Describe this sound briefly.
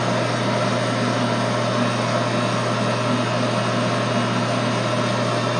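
Electric hair clippers running with a steady, even buzz.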